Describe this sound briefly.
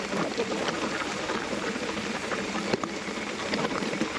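Mountain bike tyres rolling over a loose stony track: a steady crunching hiss with many small clicks.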